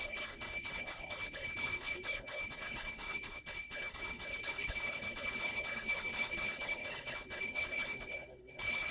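Puja hand bell (ghanti) rung continuously with fast, even strokes, its bright ringing tones sustained throughout. It stops for a moment near the end, then starts again.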